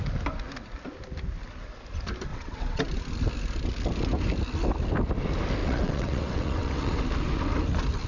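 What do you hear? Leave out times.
Mountain bike riding a dirt trail: steady wind rush on the microphone with rattling tyre and frame noise, and a few sharp knocks from the bike.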